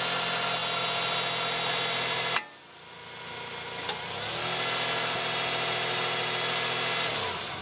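Toyota 3.0-litre V6 (1MZ-FE) engine running steadily, heard from under the car at its cracked rear engine mount. About two seconds in there is a sharp knock, after which the sound drops away and builds back up; it falls off again near the end.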